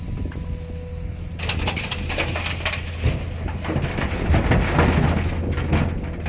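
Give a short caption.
A heavy vehicle's engine running with a steady low hum, under wind buffeting the microphone.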